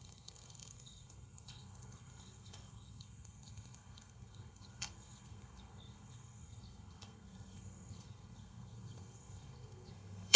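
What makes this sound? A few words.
air rifle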